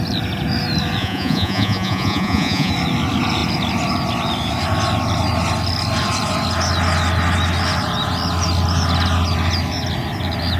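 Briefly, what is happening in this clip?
Electric ducted-fan RC jet in flight.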